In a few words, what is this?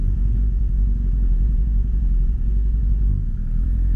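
road traffic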